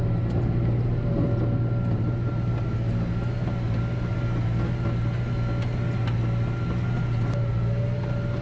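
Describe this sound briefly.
McCormick MC 130 tractor engine running steadily under load while pulling a disc harrow, held at a fixed speed by the hand throttle set to about 1700 rpm, heard from inside the cab.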